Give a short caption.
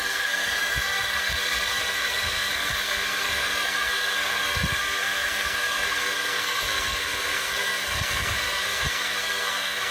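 Radio-controlled scale Hughes 500E helicopter hovering, with a steady high whine from its motor and rotors and irregular low thumps of wind on the microphone.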